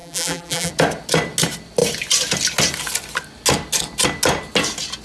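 Wooden spoon stirring thick barbecue sauce in a stainless steel pot: irregular knocks of the spoon against the pot, about two or three a second, with wet sounds of the sauce.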